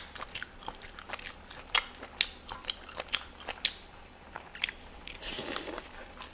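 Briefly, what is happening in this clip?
A person chewing and biting into boiled duck leg close to the microphone: a steady run of irregular mouth clicks and smacks.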